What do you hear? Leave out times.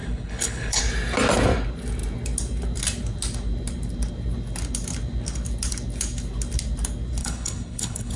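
Small clicks and taps of metal and plastic toothbrush parts being handled in the fingers.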